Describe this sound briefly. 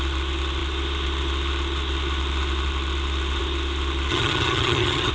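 Cessna 172M's four-cylinder piston engine and propeller running steadily in flight, a loud, even drone heard inside the cabin.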